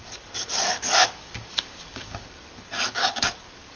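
Pencil rubbing across paper as a cutting line is marked, in two short scratchy passes, one about a second in and another near three seconds.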